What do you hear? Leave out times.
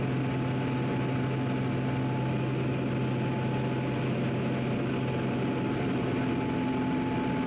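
Light aircraft's engine and propeller running steadily, heard from inside the cabin in flight: a constant drone with a low hum under a heavy rush of wind noise.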